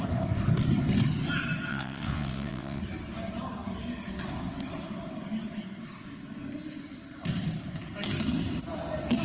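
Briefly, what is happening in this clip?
Indoor futsal play in a large echoing sports hall: trainers squeaking on the hard floor, the ball being kicked with sharp knocks a few times, and players shouting indistinctly.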